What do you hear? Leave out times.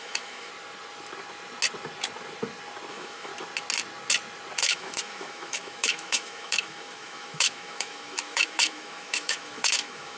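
Popcorn kernels popping in a Junior Chef See-It-Pop toy popcorn popper heated by a light bulb.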